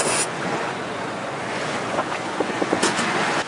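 Sea waves washing onto the beach with wind, a steady rushing sound; near the end a string of short clicks and taps.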